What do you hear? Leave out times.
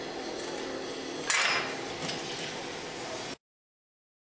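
Fully automatic two-bobbin winding machine running: a steady mechanical whir and hum with a few light clicks.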